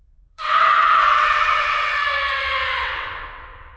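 A long, loud scream that starts about half a second in, then slowly falls in pitch and fades away over about three seconds.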